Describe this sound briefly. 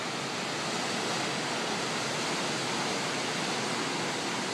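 Heavy storm surf from a typhoon passing offshore breaking along the shore: a steady, unbroken roar of waves.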